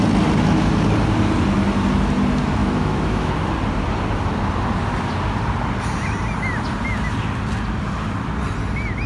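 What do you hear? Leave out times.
Road traffic passing.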